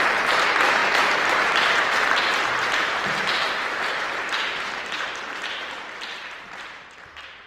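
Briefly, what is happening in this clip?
The last guitar chord rings and fades.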